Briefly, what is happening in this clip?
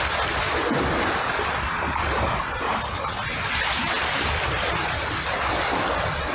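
Shallow seawater washing and sloshing among rocks and cobbles at the shoreline.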